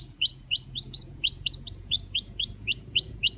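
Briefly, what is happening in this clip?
A newly hatched chicken chick peeping.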